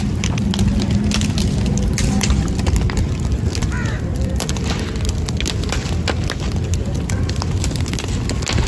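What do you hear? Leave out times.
Open wood fire crackling, with irregular sharp snaps and pops over a low rumble of burning.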